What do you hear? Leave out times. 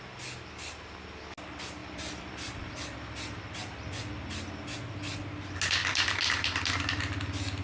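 Workshop machinery running.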